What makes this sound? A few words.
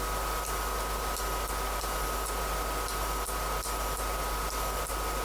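keypad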